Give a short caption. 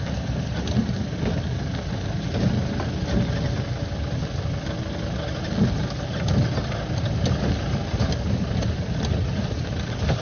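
Jeep engine running as the vehicle drives over a rough, potholed dirt track, heard from inside the cab, with frequent small knocks and rattles from the body.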